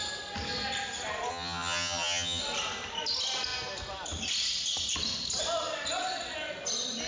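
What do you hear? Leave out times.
Basketball being dribbled and bouncing on a gym floor, with a steady babble of players' and spectators' voices, echoing in a large hall.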